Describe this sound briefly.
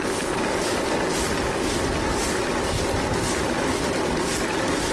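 Bicycle riding on asphalt.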